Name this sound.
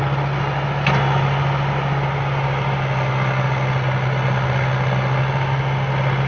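excavator engine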